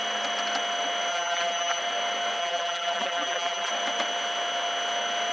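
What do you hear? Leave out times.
Biogas plant's feed dosing machinery, which pushes material into the fermenter, running steadily.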